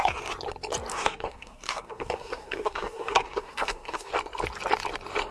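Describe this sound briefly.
Close-miked ASMR eating sounds: a man chewing a mouthful of pasta shells and beef in sauce, a dense run of wet smacks and quick clicks with no steady rhythm.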